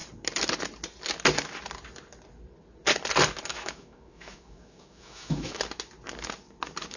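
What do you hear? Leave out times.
Clear plastic packaging bags crinkling as bagged scrunchies are handled and laid out, in irregular bursts with short pauses.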